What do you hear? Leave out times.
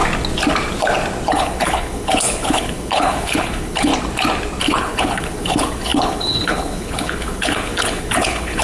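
Puppy lapping water from a plastic bowl.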